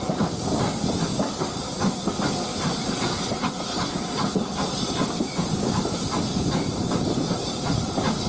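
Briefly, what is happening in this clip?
A steam-hauled passenger train running, heard from an open carriage window.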